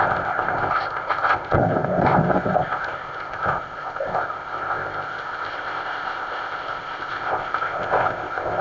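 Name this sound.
boat hull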